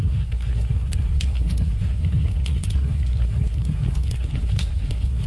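A loud, steady deep rumble with scattered crackles and clicks over it.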